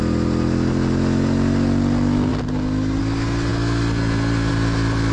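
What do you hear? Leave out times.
Honda Hornet 600's inline-four engine pulling hard on track, heard from an onboard camera with loud wind rush.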